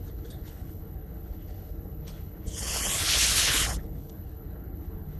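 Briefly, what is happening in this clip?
Abrasive scraping and rubbing strokes on a 5160 spring-steel knife blade, cleaning off the dark scale left from heat treatment.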